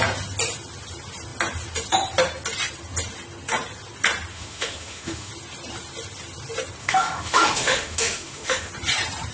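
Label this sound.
spatula and pan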